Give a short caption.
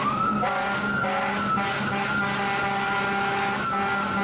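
Fire truck's mechanical siren heard from inside the cab. It winds up quickly and coasts down slowly several times.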